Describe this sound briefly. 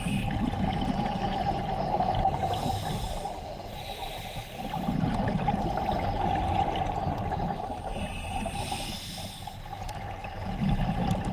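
Scuba diver breathing through a regulator underwater.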